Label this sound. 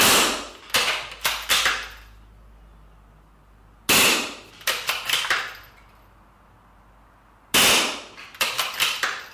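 rifle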